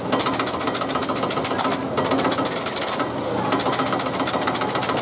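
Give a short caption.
Main controller of a Tokyu 8000 series train working, its cam-operated contactors clicking rapidly in runs broken by brief pauses, over a low steady hum.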